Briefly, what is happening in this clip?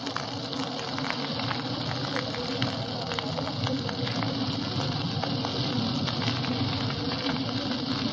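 A brushwood pyre burning, with steady crackling.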